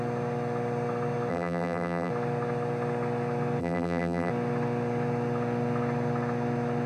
microwave;brrr
buttons, everyday, microwave, power